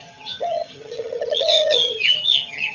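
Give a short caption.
A puter dove cooing over and over.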